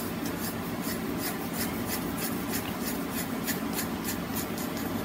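Pen strokes on paper while drawing: faint, quick, repeated scratches, a few a second.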